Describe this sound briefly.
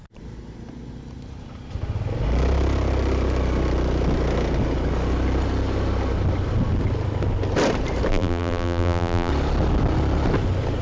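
Wind buffeting the microphone of a handlebar camera on a moving motor scooter.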